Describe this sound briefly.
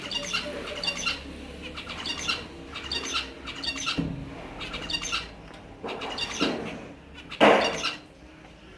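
Caged zebra finches calling, a run of short, nasal repeated calls in quick clusters.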